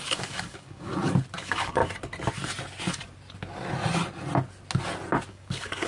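Cardstock being folded along its score lines and burnished flat: soft rubbing strokes and light taps on the work surface, with two sharper knocks about four and five seconds in.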